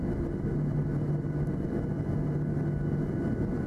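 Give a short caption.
Boeing 737-900ER cabin noise during taxi: the twin CFM56-7B turbofans running at low thrust.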